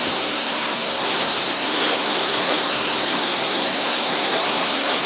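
Waterfall: a steady rush of falling water, with a momentary break just after the start.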